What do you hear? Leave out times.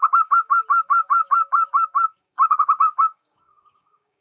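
Zebra dove (perkutut) cooing.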